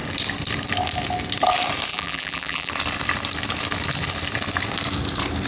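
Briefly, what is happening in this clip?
Onion pieces sizzling in hot mustard oil in a karahi.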